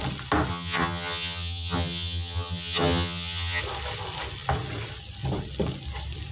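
Wooden spoon stirring a thick tomato curry base in a frying pan, with several sharp knocks and scrapes against the pan over a low steady sizzle.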